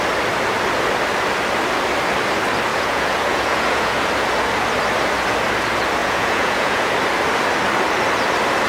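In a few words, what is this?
jet engine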